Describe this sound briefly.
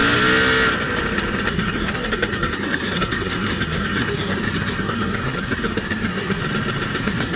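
Scooter engines running at low speed in a slow procession, with several scooters and motorbikes around. The revs rise and fall a few times.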